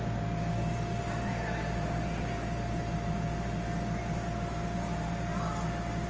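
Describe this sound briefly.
Electric blower fans running continuously to keep inflatables standing: a loud, steady rumble with a low hum and a thin, steady whine over it.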